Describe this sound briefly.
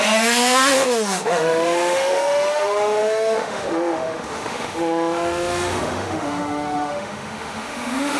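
Several supercar engines accelerating hard one after another, each revving up through the gears; the pitch climbs and drops back sharply at every upshift, several times over.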